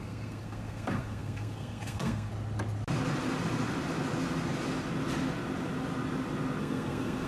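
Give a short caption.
Randen tram standing at the platform.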